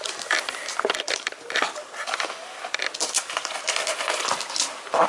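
A flurry of light clicks, taps and crinkly rustles: a cat scrabbling and batting at a dental chew on a vinyl floor.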